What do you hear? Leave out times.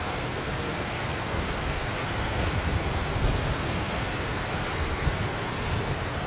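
The Pozo de los Humos waterfall in heavy flow: a loud, steady rush of falling water with a deep, uneven low rumble.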